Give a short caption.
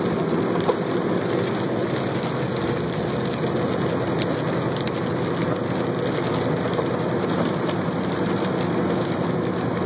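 Steady road noise heard inside a moving vehicle's cabin: engine running and tyres on wet pavement, with light rain.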